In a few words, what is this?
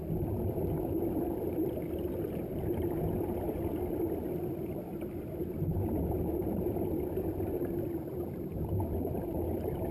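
scuba bubbles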